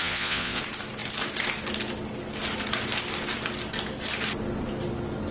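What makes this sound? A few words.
cellophane wrap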